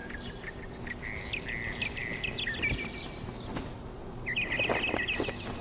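Songbirds chirping: a run of short sweeping chirps and quick repeated notes, then a fast series of chirps about four seconds in, over a faint steady background hum.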